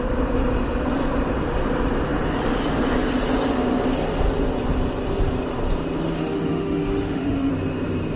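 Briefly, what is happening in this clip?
Mountain bike's knobby tyres humming on asphalt while rolling fast downhill, with wind buffeting the microphone.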